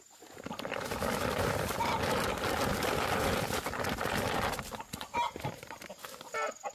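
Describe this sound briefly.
Chickens clucking and squawking.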